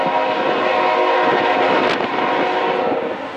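Diesel locomotive's multi-chime air horn sounding one long blast, a steady chord of several tones lasting about three and a half seconds.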